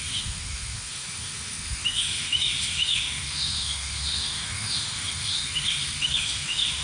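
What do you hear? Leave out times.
Songbirds singing outdoors.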